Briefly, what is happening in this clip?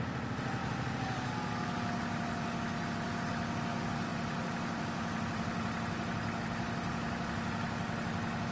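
Backhoe's diesel engine running steadily.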